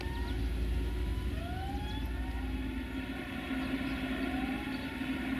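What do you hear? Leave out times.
Diesel multiple unit approaching.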